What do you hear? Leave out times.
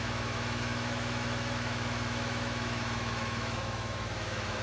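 Freshly rebuilt air-cooled 3.0-litre flat-six of a 1980 Porsche 911SC running on its first start, held at a steady fast idle by hand at the throttle.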